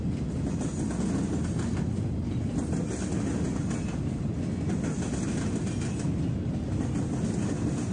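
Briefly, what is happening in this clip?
Freight train cars rolling past: a steady rumble of steel wheels on rail with a repeating clatter.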